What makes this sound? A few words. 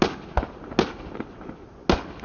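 fireworks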